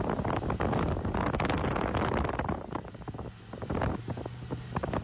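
Wind buffeting the phone's microphone inside a moving Ford Mustang, over the low drone of its engine, which holds a steady note about three and a half seconds in.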